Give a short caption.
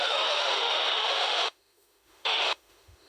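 Radio static.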